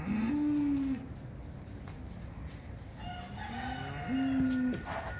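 Cattle mooing twice: two long low calls, each rising in pitch and then held for about a second, some three seconds apart.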